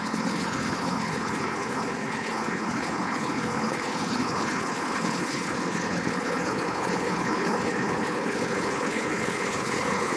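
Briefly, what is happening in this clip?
Blue compact loader tractor's engine idling steadily, an even hum that holds the same pitch throughout.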